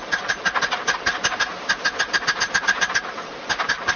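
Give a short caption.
Hand hammer striking hot steel sheet on an anvil, forging a flower petal.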